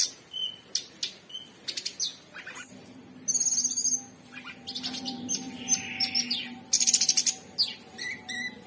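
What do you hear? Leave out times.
Male orange-bellied leafbird singing a long, varied run of rapid high chirps, whistles and buzzy trills.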